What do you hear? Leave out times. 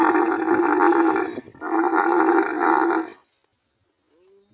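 Camel roaring during mating: two long loud calls back to back, a pause.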